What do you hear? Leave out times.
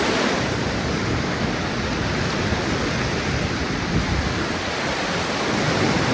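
Small waves breaking and washing up a sandy beach.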